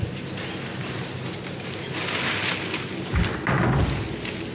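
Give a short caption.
Clicks and knocks of a wooden door being handled and opened.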